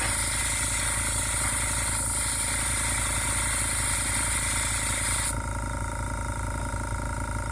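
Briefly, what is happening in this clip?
Airbrush spraying acrylic paint onto a wooden fishing lure.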